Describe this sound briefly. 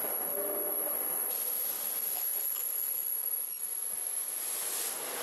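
A New Jersey Transit commuter train running past on steel rails, its wheels squealing with high thin tones over a steady rush of rail noise.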